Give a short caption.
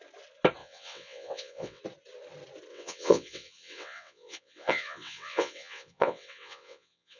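Wooden spoon stirring and pressing a thick, stiff white porridge in a metal pot, with sharp knocks of the spoon against the pot at irregular intervals.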